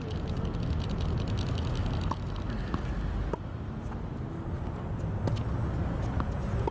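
Tennis rally on a hard court: sharp pops of the ball struck by racquets and bouncing on the court, several times over a few seconds, above a steady low rumble.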